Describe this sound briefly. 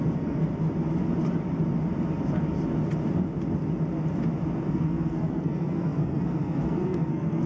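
Airbus A319 airliner taxiing, heard inside the cabin: a steady low drone of the engines at taxi power with a faint constant whine above it.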